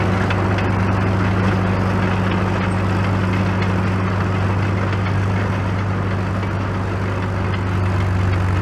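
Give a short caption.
1949 Caterpillar D2 crawler dozer's four-cylinder diesel engine running steadily as the machine travels, running as it should, and growing gradually fainter as it moves away.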